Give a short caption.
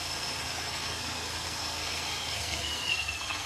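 Milwaukee 2804 M18 Fuel brushless hammer drill driver running in high gear on a disc-brake dyno.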